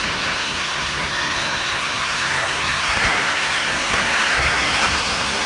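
Small mountain waterfall: a steady, faint rush of falling water.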